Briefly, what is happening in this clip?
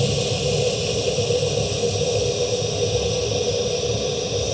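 LightWELD XC handheld fiber laser welder running a continuous weld on 3 mm aluminium plate: a loud, steady hiss with a rough crackle of spatter underneath and a steady hum.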